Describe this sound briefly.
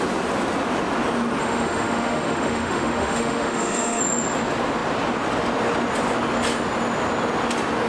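700 series Shinkansen bullet train rolling slowly alongside the platform as it comes in to stop: a steady rumble of wheels and running gear with a constant low hum.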